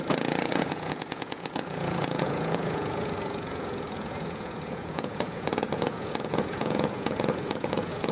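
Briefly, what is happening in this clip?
Garden tractor engine running hard, its pitch wavering up and down as it revs.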